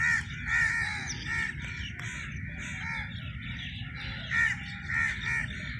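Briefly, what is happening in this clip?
A flock of birds calling continuously: a dense chatter of short, overlapping calls with no pause, over a steady low background noise.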